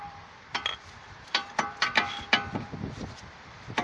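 Sharp metallic clinks and knocks with a short ring, about ten at irregular intervals, as a car's brake caliper is fitted back over the rotor and new brake pads.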